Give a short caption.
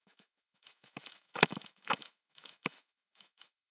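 Irregular crackling and crunching noises, in short sharp bursts with silent gaps between them.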